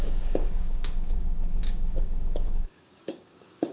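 A steady low hum that cuts off abruptly about three seconds in, over scattered light clicks of hand tools at a car's brake caliper. After the hum stops, two sharper clicks come about half a second apart.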